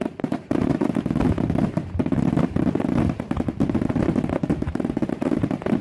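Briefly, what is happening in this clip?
Daytime aerial fireworks bursting overhead in sharp bangs.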